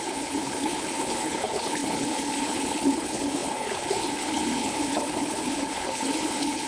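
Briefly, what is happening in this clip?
Bathroom water running steadily, a constant rushing with a steady tone in it, while a face is washed and rinsed under it.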